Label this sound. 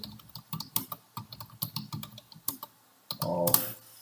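computer keyboard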